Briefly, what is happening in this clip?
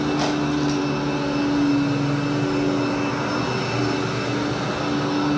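Commercial upright vacuum cleaner running steadily as it is pushed over carpet for a dry pre-vacuum, a loud motor hum under a high whine, its tone wavering slightly with the strokes.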